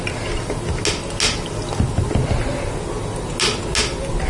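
Liquid dripping through a plastic funnel into a plastic bottle: about six sharp plinks at uneven intervals, against faint room tone.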